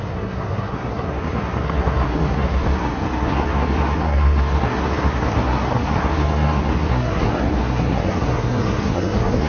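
Low rumble of road traffic with a vehicle engine's drone, growing louder about one and a half seconds in and then holding steady.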